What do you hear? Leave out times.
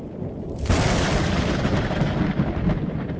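Thunder from a nearby lightning storm.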